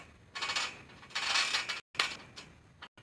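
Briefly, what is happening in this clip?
Trampoline springs creaking and squeaking in irregular bursts as a person bounces, lands and rolls on the mat, with a few brief dropouts where the sound cuts out.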